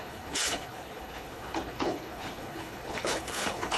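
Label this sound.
ratchet wrench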